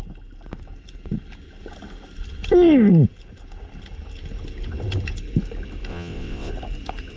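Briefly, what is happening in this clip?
Underwater sound picked up by a camera on a freediver: low rushing water noise with a few sharp clicks and knocks.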